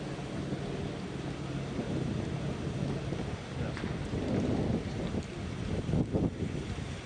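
Wind buffeting the microphone outdoors over a low steady hum. The rumble grows in gusts about four to six seconds in.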